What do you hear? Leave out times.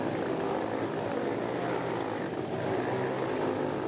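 Several Honda CRF four-stroke dirt-bike engines revving hard together as the riders circle inside a steel mesh globe of death. Their overlapping engine notes rise and fall.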